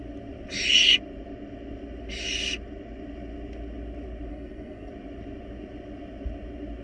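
Barn owl nestlings' rasping hiss calls: three short, half-second hisses, the first the loudest, over a steady low hum.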